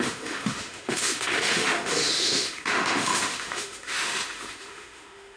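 Footsteps crunching and rustling over scattered paper and debris on a hard floor, with irregular clicks and scrapes for about four seconds before it goes quiet.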